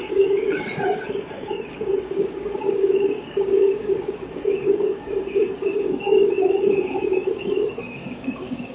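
IECHO TK3S flatbed cutter's router module milling through plastic film: a steady high whine over a pulsing lower hum. The hum dies away near the end.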